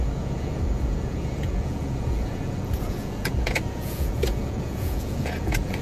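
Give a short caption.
Steady low rumble of a car's idling engine heard inside the cabin.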